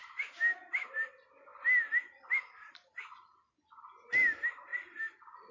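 Dog giving short, high, squeaky whimpers in quick clusters while it mouths at a stick, with one sharp knock about four seconds in.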